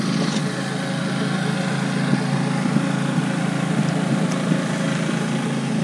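A motor running steadily at idle, a continuous low hum, with a few light knocks over it.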